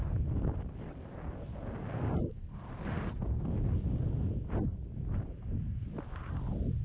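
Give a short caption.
Wind buffeting the microphone of a camera held aloft under a parasail: a loud, low rumble that swells and drops in irregular gusts.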